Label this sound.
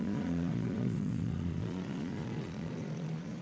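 vehicle engine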